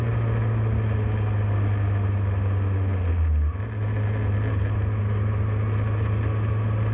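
Open-wheel formula race car's engine running hard at speed, heard from on board. A steady, loud engine note with a brief dip in level a little over halfway through.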